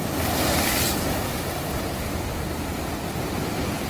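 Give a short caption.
Surf breaking and washing over the rocks of a jetty.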